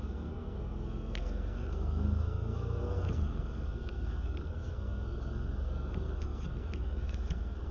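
Iveco Urbanway 12 city bus engine idling while stopped: a steady low rumble that swells a little about two seconds in, then holds, with scattered faint clicks.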